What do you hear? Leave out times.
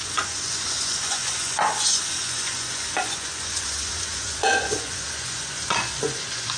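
Boiled pork frying and sizzling in a pan of roasted spice masala while being stirred.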